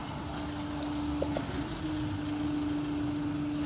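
A car engine idling: a steady low rumble with a constant hum over it.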